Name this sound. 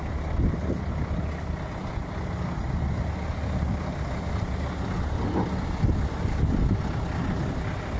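truck engine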